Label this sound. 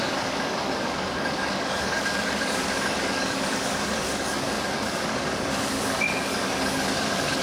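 machinery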